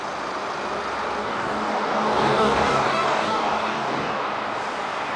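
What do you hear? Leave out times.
City street traffic: motor vehicles run past steadily.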